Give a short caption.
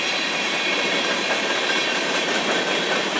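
Freight train's tank cars rolling past close by: a steady rush of steel wheels on rail with clatter over the joints.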